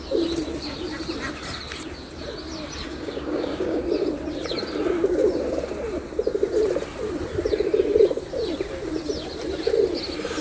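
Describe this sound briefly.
Domestic pigeons cooing continuously in a loft, several birds overlapping.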